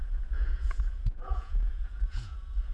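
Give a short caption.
Low, steady rumble of handling and movement noise on a body-worn camera's microphone.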